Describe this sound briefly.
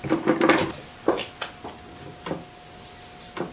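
Small one-handed bar clamps being handled and squeezed tight onto a glued, split oak table leg: scattered small clicks and knocks.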